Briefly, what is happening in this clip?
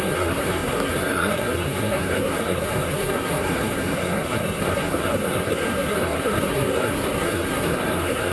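Guimbal Cabri G2 helicopter's four-cylinder Lycoming piston engine and rotor running at a steady drone, unchanging throughout, as in level flight.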